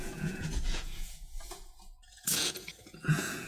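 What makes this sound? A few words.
bottle opening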